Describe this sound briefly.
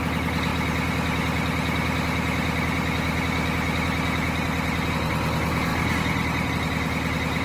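Wanderlodge bus engine idling steadily, with a steady high squeal from a very squeaky alternator belt over it.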